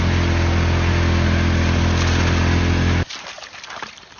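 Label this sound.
vehicle engine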